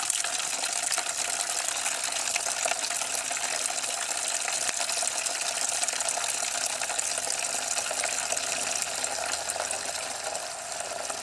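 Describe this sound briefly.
Engine coolant pouring in a steady stream from a Kubota Bulltra B1-14 tractor's radiator drain and splashing into a plastic basin.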